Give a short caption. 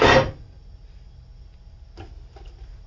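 Chef's knife cutting raw pork shoulder into cubes.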